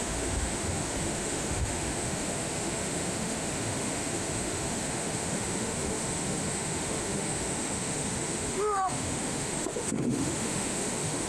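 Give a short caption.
Steady rushing of a stream flowing over rocks, a continuous even hiss.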